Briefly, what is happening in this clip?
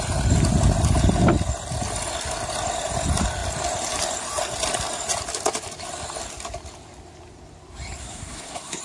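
Traxxas Rustler electric RC truck driving on gravel, its motor whining and tyres scattering stones.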